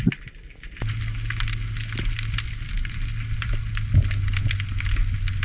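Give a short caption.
Underwater reef sound heard through a diving camera: dense, irregular crackling clicks.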